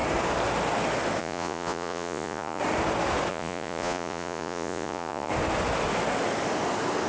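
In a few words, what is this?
rowing machine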